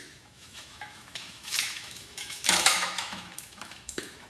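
Wire cutters snipping through wiring inside a tube TV, a scatter of sharp clicks with small rattles of parts being handled, several clicks coming close together about three seconds in.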